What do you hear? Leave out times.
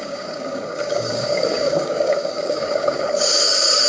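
Underwater recording of a scuba diver's regulator breathing.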